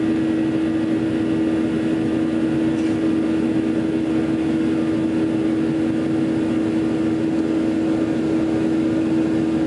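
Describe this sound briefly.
Jet airliner cabin beside the wing engine during the climb after takeoff: the turbofan engines' steady drone, with a strong low hum over rushing airflow noise.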